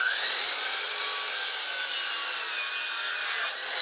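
DeWalt electric miter saw starting up with a quick rising whine, then its blade cutting through a wooden board in one steady, loud pass. Right at the end the trigger is released and the motor's whine falls as the blade winds down.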